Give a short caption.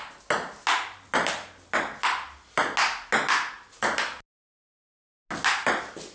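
A table tennis rally.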